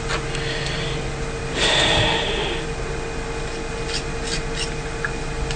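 Small plastic model-kit parts handled in the fingers, giving a few faint light clicks, with a short breathy hiss about one and a half seconds in, over a steady low hum.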